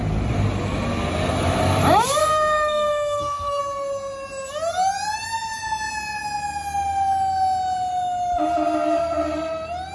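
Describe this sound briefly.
Fire engine's diesel engine running and growing louder as the truck pulls out.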